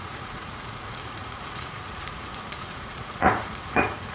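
Jidan guanbing (egg-filled pancake) dough sizzling gently in an oiled nonstick frying pan, with faint scattered crackles. About three and a half seconds in, two short strokes are heard as a brush spreads oil over the top.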